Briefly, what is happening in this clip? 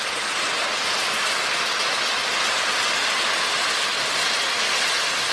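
Dominator Helix spinning fountain firework burning with a steady hiss.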